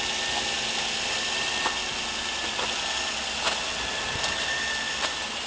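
2003 Nissan Maxima's 3.5-litre V6 idling steadily, with faint ticks about once a second.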